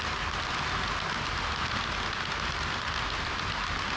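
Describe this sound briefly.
HO-scale model trains rolling past on sectional track: a steady rattle of metal wheels on the rails with small clicks at the rail joints.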